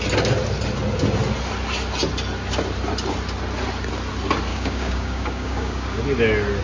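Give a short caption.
Old rusted brake line being pulled out along a truck's frame: a few light scrapes and clicks of the metal line over a steady low hum.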